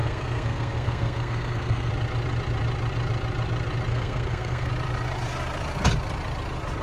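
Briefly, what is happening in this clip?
John Deere 6125R tractor's six-cylinder diesel engine idling steadily.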